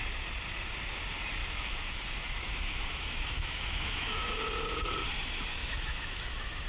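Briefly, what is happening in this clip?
Steady wash of small waves breaking on a sandy beach, with wind rumbling on the microphone.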